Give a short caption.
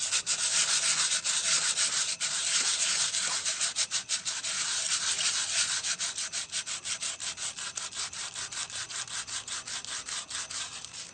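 Wet crumpled aluminum foil scrubbed in quick back-and-forth strokes against chrome, rubbing rust off a chrome headlight rim: a steady, rhythmic scratchy hiss.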